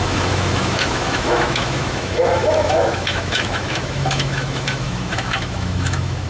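Scattered light clicks and taps at an uneven pace, as a puppy picks up small toys from a basket, over a steady low hum.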